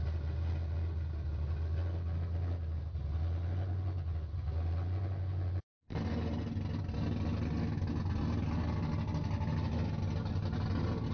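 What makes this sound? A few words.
car engine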